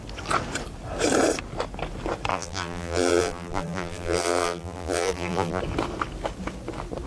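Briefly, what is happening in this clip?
A person slurping and chewing chewy hand-pulled yellow noodles coated in sticky chili sauce, close to the microphone: wet chewing clicks and lip smacks throughout.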